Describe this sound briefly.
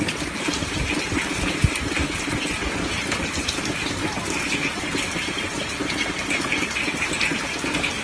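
Hard rain falling steadily, a dense even patter and splash.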